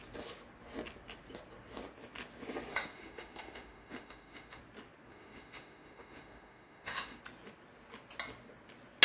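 Eating bibim-guksu noodles from a stainless steel bowl: a metal utensil scrapes and clicks against the bowl amid soft chewing, with one sharp, much louder clink of metal on metal near the end.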